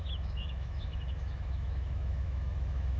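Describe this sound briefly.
Distant Class 37 diesel locomotive (its English Electric V12 engine) hauling a test train, a low rumble growing slowly louder as it approaches.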